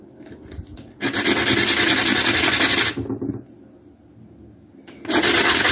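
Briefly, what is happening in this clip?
A small piece of old brick sanded down by hand to shape a miniature brick: two spells of fast, even scraping strokes.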